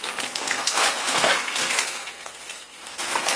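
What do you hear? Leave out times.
A plastic bag of malted grain being handled, the plastic rustling and the grain shifting inside it, in three bursts.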